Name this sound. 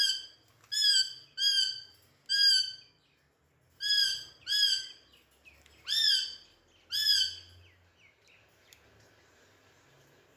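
parakeet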